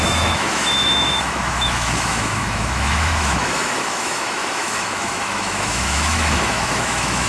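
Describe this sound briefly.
Heavy diesel earthmoving machinery running hard.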